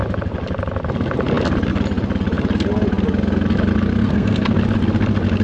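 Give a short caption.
Off-road vehicle engine running under load.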